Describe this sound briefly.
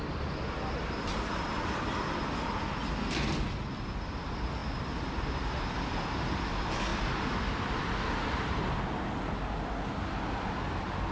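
City street ambience: a steady rumble of road traffic.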